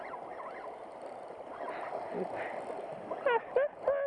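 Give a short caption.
Sea water washing and gurgling against the rocks, a steady wash.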